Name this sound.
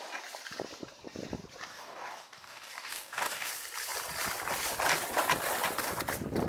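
skis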